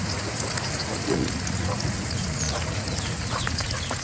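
Sliced onions frying in oil in a steel wok, a steady sizzle, with a few short animal chirps in the background, mostly near the end.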